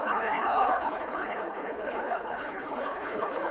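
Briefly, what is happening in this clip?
Many women talking at once: steady overlapping chatter in a room, with no single voice standing out.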